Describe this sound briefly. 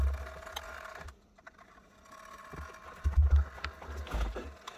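Metallic clinks and knocks of an adjustable spanner and a leather pad being fitted and shifted on an antique percussion pistol held in a bench vise, in an attempt to turn its seized barrel.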